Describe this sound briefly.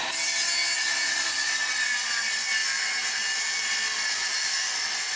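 Handheld electric circular saw switched on and cutting lengthwise through a wooden plank, running steadily and loudly.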